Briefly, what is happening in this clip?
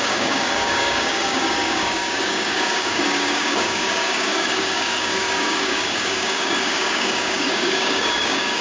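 iRobot Roomba 637 robot vacuum starting up with a few short beeps and clicks.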